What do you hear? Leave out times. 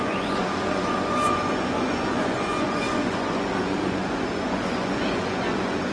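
Multi-spindle 4-axis CNC wood lathe for chair and table legs running as it machines wooden blanks: a steady mechanical hum with a low motor drone.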